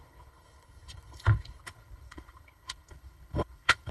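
Plastic CD jewel case being handled and pried open: scattered faint clicks and taps, a dull thump about one and a half seconds in, and a sharper click near the end.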